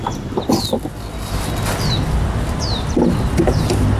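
Chickens clucking faintly in the background, with a few short, falling chirps spread through and a cluster of low clucks a little after three seconds in.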